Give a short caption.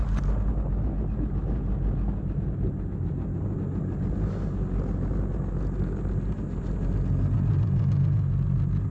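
Jet ski engine running at low speed.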